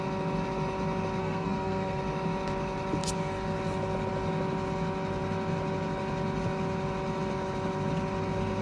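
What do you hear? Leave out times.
LG WD-14370FD front-loading washing machine running as its drum turns slowly and tumbles the load, with a steady motor hum made of several fixed tones over a low rumble.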